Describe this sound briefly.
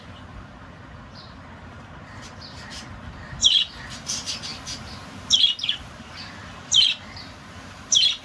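Pet lovebirds calling.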